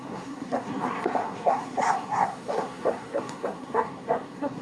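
Two-week-old English cream golden retriever puppies calling: a run of short, squeaky high-pitched cries, two or three a second, with a single sharp click about a second in.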